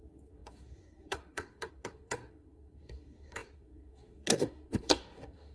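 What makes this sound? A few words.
coffee maker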